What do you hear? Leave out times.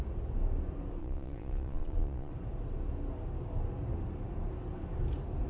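Steady low rumble of a car's tyres and engine driving on a wet highway, heard from inside the cabin.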